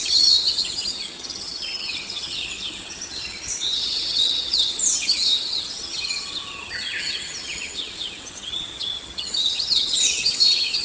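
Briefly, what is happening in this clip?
Forest birds singing.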